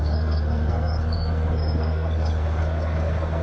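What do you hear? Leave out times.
Diesel engine of heavy earthmoving machinery running steadily with a low droning hum.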